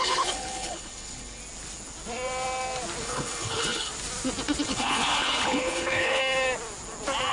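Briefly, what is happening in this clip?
A herd of goats bleating, with many short calls that overlap and repeat throughout.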